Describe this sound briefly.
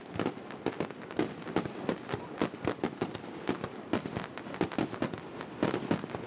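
Fireworks in a rapid-fire barrage.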